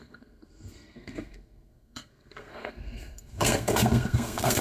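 A few faint clicks, a sharper one about two seconds in. Then, from about three and a half seconds, loud handling noise close to the microphone: dense rustling with quick knocks.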